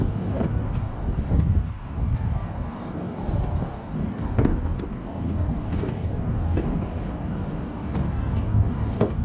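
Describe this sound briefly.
Rummaging through a dumpster with a long hooked pole: scattered knocks and scrapes.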